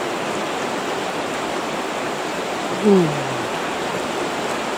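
Steady rushing of a fast-flowing, high river. About three seconds in, a person gives one short, falling murmur.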